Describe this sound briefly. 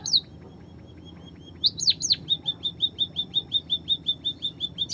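White-headed munia singing.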